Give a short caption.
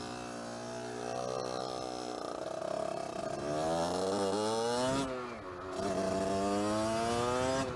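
Beta RR supermotard motorcycle, running an aftermarket exhaust, riding and accelerating.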